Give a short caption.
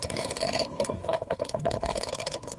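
Irregular small clicks and ticks of a screwdriver working Phillips screws out of the soldering station's case, with light scraping as the case is handled.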